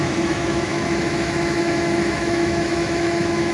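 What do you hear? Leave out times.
Siemens Vectron electric locomotive of class 111Eb running close by, giving a steady electrical whine of several held tones over a low rumble.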